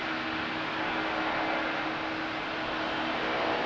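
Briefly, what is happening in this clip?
Boeing 767's twin jet engines at takeoff thrust during the takeoff roll.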